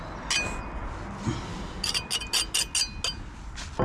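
Steel pointing tool clinking against brick and mortar: one light ringing tap about half a second in, then a quick run of about six sharp, ringing clicks a little past the middle.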